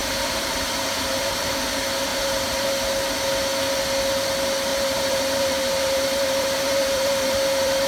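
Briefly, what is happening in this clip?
PondXpert Cleanopond pond vacuum's motor starting up with a quick rising whine that settles into a steady high hum, running without a break as it sucks pond water and debris through its hose.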